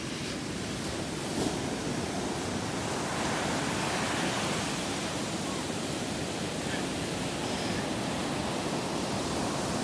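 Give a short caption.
Surf on a sandy beach: waves breaking and washing up the shore in a steady, continuous rush.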